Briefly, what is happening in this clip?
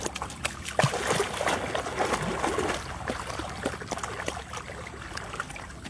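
Dogs wading and paddling through shallow water, with irregular splashing and sloshing that comes and goes, busiest in two stretches.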